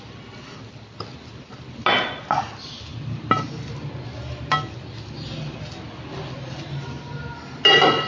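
A glass bowl clinking as cooked stuffing is scraped into it from the pan: about five sharp, ringing knocks against the glass, the loudest near the end, with soft scraping between them.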